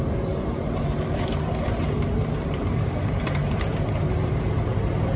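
Steady low outdoor background rumble, with a few faint ticks about one and a half and three and a half seconds in.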